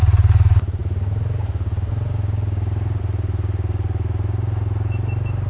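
Motorcycle engine running steadily while riding, with a fast even pulse; its level drops suddenly about half a second in and then holds steady.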